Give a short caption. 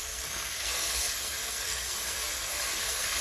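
Butter and cream cheese sizzling steadily in a pan on the stove as they melt into the base of an Alfredo sauce.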